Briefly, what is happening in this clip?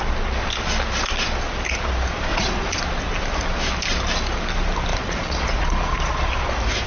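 Close-up chewing of paratha and soybean-pumpkin-potato curry, eaten by hand, with many small wet mouth clicks.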